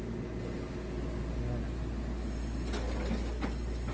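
Steady low rumble of an EMU3000 electric train standing at the platform with its doors open, its on-board equipment running. A few sharp clicks come about three seconds in.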